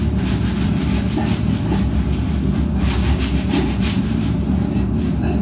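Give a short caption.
Hands scrubbing the wet fur of an Alaskan Malamute, a run of uneven rubbing strokes over a steady low hum.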